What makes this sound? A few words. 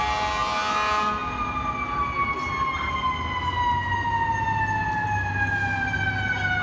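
siren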